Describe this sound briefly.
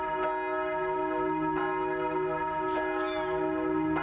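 A single large bronze church bell, the 1,543 kg Rincker-cast "Reformationsglocke" tuned to E-flat (es′), swinging and tolling with regular strokes. Each stroke renews a long, sustained ring with a deep hum under it.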